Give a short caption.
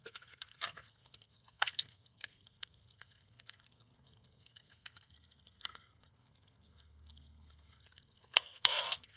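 Parts of a vintage portable tape recorder clicking and knocking as it is handled and fitted back together.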